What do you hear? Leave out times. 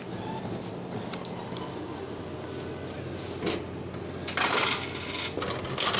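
Vending machine delivery bin.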